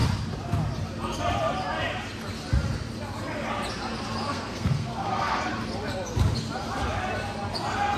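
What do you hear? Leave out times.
Indoor volleyball play: sharp smacks of the ball being hit and bouncing on the court, with players shouting and calling out over the echoing hum of a large gym.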